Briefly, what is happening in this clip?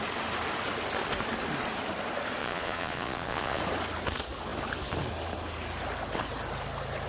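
Water rushing steadily out of a lake's outflow pipe and pouring down through the brush below it.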